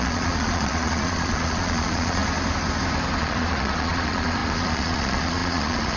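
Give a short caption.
Excavator diesel engine running steadily, a constant low drone with a steady hum over it.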